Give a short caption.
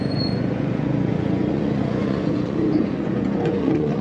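Street traffic with a small engine running steadily close by, among passing motorcycles and auto-rickshaws.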